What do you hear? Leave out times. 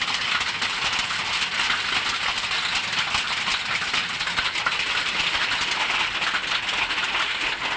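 Heavy hail mixed with rain pelting down: a loud, dense, steady clatter of hailstones striking the ground, roofs and other surfaces.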